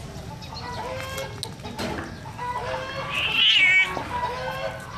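A domestic cat yowls once, loud and wavering, about three and a half seconds in, while a dog mouths it in play. Short animal calls sound in the background.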